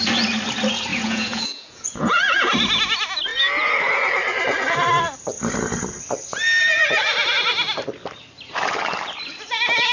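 Water trickles from a thin tube for about two seconds, then a series of horse whinnies, wavering calls that break off and start again several times. A cow's moo begins near the end.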